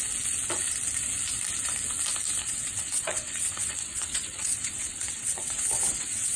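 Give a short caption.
Steak pieces and a fried egg sizzling in a nonstick frying pan.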